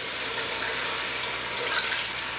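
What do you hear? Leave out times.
Milk pouring into a hot butter-and-flour roux in an enameled pot, sizzling and splashing as a wooden spoon stirs it quickly.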